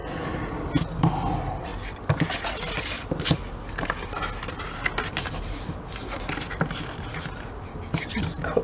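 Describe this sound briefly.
Scrapbook card being folded by hand and its creases pressed flat with a pair of scissors standing in for a bone folder: paper rustling and scraping on the cutting mat, with scattered sharp clicks.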